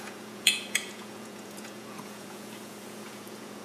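A fork clinking twice on a plate about a second in, lifting a bite of fried egg, over a faint steady hum of room tone.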